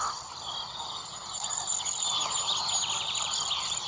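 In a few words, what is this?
rook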